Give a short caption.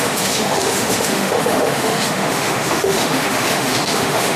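Steady rain falling on hard street surfaces, with many separate drops striking nearby, some giving short pitched plinks.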